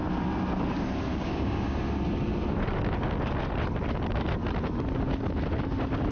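Boat motor running under way, with heavy wind buffeting the microphone. The engine's steady tone is plain at first and is buried under the wind rush from about two and a half seconds in.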